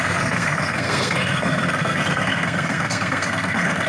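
Radio-controlled MAN dump truck driving up a dirt track, its engine sound a steady, even rumble with a low pulsing chug.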